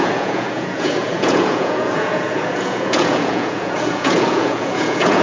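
Squash ball being struck by rackets and smacking off the court walls during a rally: a string of sharp knocks, roughly one a second, some coming in quick pairs.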